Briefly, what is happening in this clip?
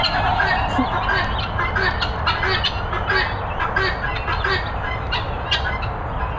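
Poultry flock calling, mostly guineafowl: a dense run of short squawks and chirps that never stops, over a steady low rumble.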